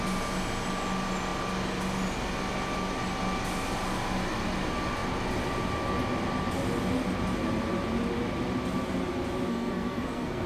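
Comeng electric suburban train pulling out and running away from the platform: steady electrical hum and wheel noise, with traction-motor whine rising in pitch in the second half as it gathers speed, fading slightly near the end.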